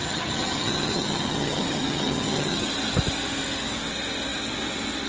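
Roborock S6 robot vacuum running on carpet: a steady whir from its suction fan and brushes with a faint high whine held throughout. A single short knock about three seconds in.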